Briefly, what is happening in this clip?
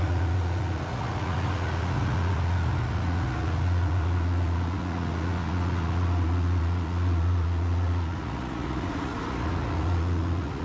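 A steady low motor hum.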